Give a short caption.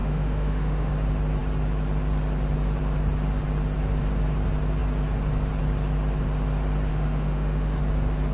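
Steady low machine hum with several held tones.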